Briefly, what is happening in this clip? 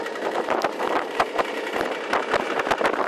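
Snowmachine engine running steadily, mixed with a constant hiss and crackle.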